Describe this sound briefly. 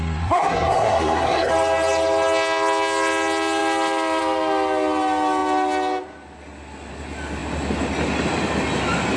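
Diesel freight locomotive's horn sounding several notes at once, in repeated blasts for a grade crossing: a short blast.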